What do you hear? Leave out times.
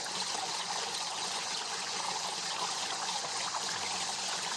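Running water: a steady, even rush of flowing water with no change throughout.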